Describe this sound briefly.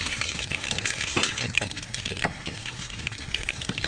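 Kitchen work at a counter: stirring and scraping in a bowl, with small clicks and a few soft knocks of utensils and dishes.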